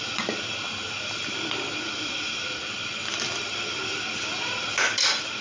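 A wide pot of chicken vegetable soup at a boil, giving a steady bubbling hiss. A few faint clicks sound over it, then two sharper knocks about five seconds in.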